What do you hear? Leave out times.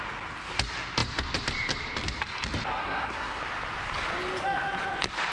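Ice hockey sticks and puck knocking sharply on the ice.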